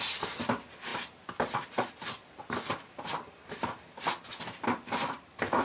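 Hands pressing and rubbing a heated sheet of thick foam down over a clear plastic dome: irregular soft rubbing and scuffing strokes with light knocks, as the foam is formed into a compound curve.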